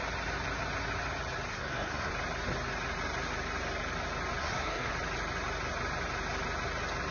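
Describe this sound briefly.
A machine engine running steadily at low speed.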